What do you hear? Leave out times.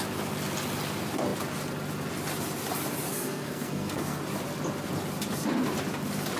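Outrigger boat's engine running steadily under way, with wind and water noise. A few short knocks stand out.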